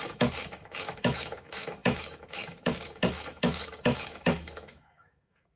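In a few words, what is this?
ratchet wrench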